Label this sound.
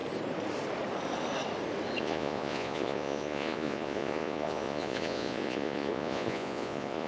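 river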